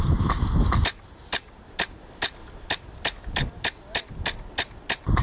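Airsoft gun firing about a dozen single shots, roughly three a second, as sharp snapping clicks. Wind rumbles on the microphone before the shots start and after they stop.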